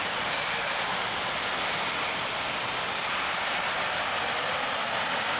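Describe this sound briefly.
Steady rumble of city street traffic and a truck.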